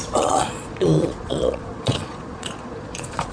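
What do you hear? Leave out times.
Close-miked eating and food-handling sounds: chewing with scattered sharp clicks.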